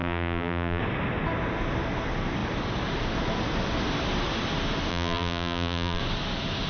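Small waterfall cascading between rocks: a steady, unbroken rush of falling water.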